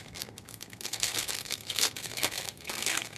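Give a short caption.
Panini Optic Fast Break trading card packs being torn open and their wrappers crinkled, in irregular bursts of rustling with short pauses between.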